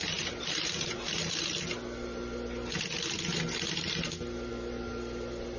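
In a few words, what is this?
sewing machine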